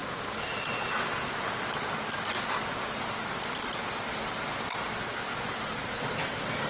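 Computer mouse clicks: a few light scattered clicks, with one sharper, louder click about four and a half seconds in, over a steady hiss.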